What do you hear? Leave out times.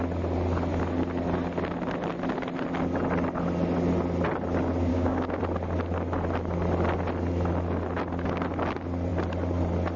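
Sightseeing boat's engine running steadily under way, a continuous low drone, with wind buffeting the microphone.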